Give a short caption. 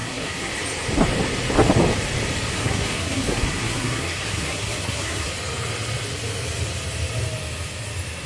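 JR Hokkaido electric commuter train pulling into a station: a steady low rumble of wheels and motors.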